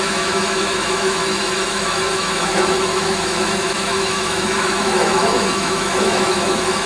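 Steady running hum of a slow-moving train, heard from inside the carriage, with a constant low whine and no sudden events.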